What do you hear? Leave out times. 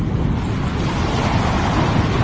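Volcanic eruption.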